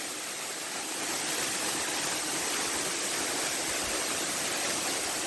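Waterfall's falling water rushing in a steady, even hiss with no change in level.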